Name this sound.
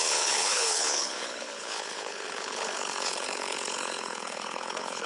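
chainsaw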